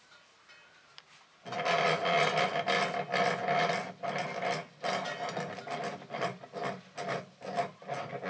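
Hand file rasping back and forth along the edge of a steel knife blank clamped in a vise, in quick repeated strokes that start about one and a half seconds in and stop near the end.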